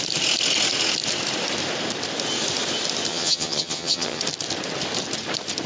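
Road bicycle riding, heard from a handlebar-mounted microphone: steady wind and tyre noise, with sharp irregular ticks and rattles through the second half.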